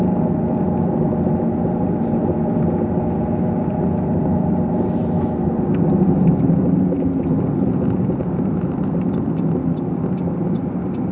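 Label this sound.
car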